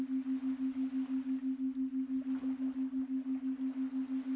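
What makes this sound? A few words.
tone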